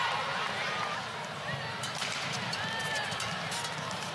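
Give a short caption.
Badminton rally: sharp cracks of rackets striking the shuttlecock and short squeaks of players' shoes on the court mat, over steady arena crowd noise.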